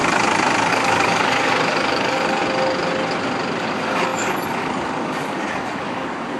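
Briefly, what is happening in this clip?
City buses running, their diesel engines a steady drone.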